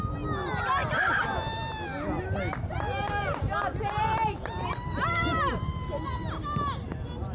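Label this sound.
shouting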